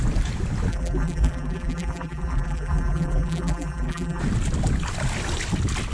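Wind buffeting the microphone in an irregular low rumble, over water sloshing around a stand-up jet ski's hull.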